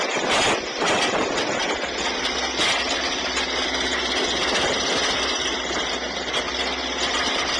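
Motorboat engine running steadily under a loud, even rushing noise.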